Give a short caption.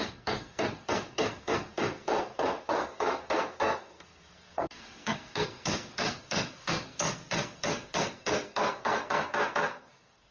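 Wooden mallet tapping glued wooden dowels down into holes in a maple board.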